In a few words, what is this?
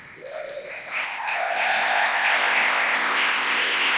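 audience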